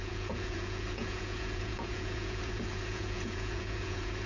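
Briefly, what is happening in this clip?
A steady low hum with a faint steady tone over it, and a handful of light clicks from a small plywood cube puzzle box being handled and turned in the hands.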